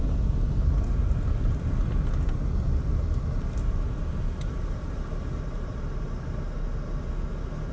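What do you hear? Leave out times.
Vehicle driving on a dirt road, heard from inside the cabin: a steady low rumble of engine and tyres with many small knocks and rattles from the bumpy surface.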